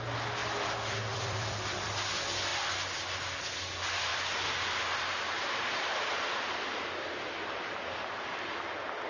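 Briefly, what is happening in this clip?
Twin Rolls-Royce AE 2100 turboprop engines and six-blade propellers of a C-27J Spartan transport aircraft, with a steady propeller drone as it lands.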